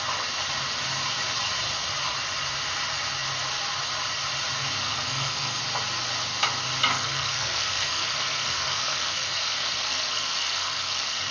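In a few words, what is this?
frying garlic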